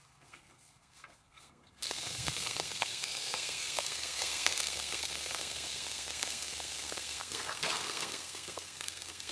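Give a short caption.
Hamburger patties sizzling on the grate of a small portable propane grill.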